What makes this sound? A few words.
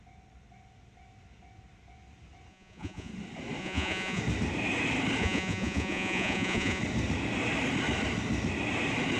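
crossing bell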